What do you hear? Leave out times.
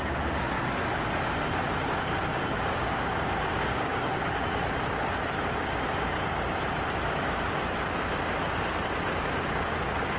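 Heavy diesel trucks moving slowly past in a line, a steady engine rumble with a rapid low throb.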